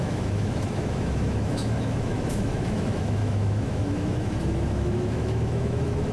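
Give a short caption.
Isuzu Erga city bus's 6HK1 inline-six diesel engine heard from inside the bus as it drives.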